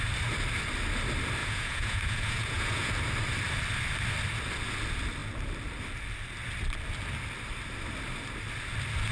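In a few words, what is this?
snowboard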